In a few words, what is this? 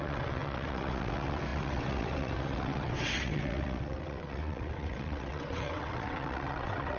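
truck engine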